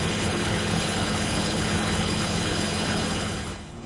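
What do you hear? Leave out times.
Steady drone of an aircraft's engine and airflow, heard from aboard the aircraft, with a constant low hum under a wide rushing noise.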